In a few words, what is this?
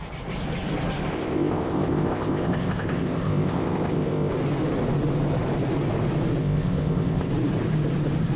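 freight train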